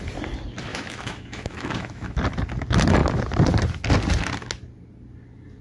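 Clear plastic bag crinkling and rustling as it is handled, loudest about three seconds in, then stopping abruptly.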